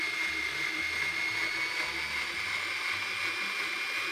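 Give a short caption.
Xiaomi Mi Cordless Screwdriver (3.6 V) motor and gearbox whining steadily as it drives a 6 cm wood screw into wood without a pilot hole.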